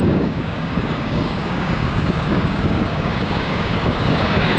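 Steady rumble of a jet airliner's engines, with wind buffeting the microphone.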